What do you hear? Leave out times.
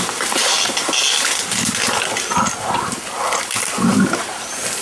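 Mountain gorillas feeding in thick leafy vegetation: leaves rustling and stems cracking and snapping, with occasional low grunts.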